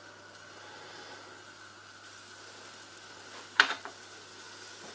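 Smoked bacon lardons frying gently in olive oil in a stainless steel pot over a low gas flame: a faint, steady sizzle over a low hum. A single sharp knock comes about four seconds in, with a smaller one just after.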